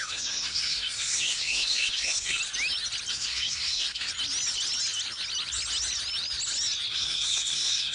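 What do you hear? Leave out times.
Bird-lure recording of many small songbirds chirping and twittering at once, a loud, dense chorus of rapid high calls overlapping without pause.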